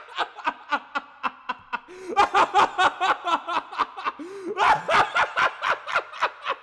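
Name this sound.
laughter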